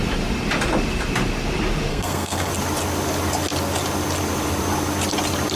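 A metal spoon clicking against a plate and dishes as a meal is eaten, a few light clicks and one sharper one a little after the middle, over steady room noise with a low hum.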